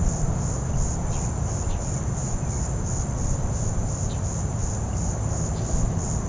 Soundscapes > Nature
Northern Shore of Little Lagoon, Gulf Shores, Alabama 5:45AM. Waves, wind, frogs, crickets, distant traffic